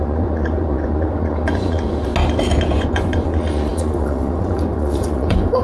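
Tableware knocking on a table: one sharp knock about two seconds in as a drinking tumbler is set down, a few light clicks after it, and two smaller taps near the end, the second with a brief ring.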